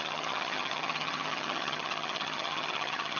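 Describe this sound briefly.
Miniature live-steam model of a GWR 1400-class tank locomotive running steadily along its track, heard from on board: a continuous mix of steam exhaust and wheels running on the rails.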